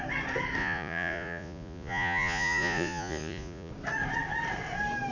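Rooster crowing: three long calls, one after another.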